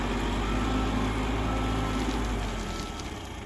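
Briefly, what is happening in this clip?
Caterpillar 434E backhoe loader's diesel engine working under load while pushing soil with its front bucket.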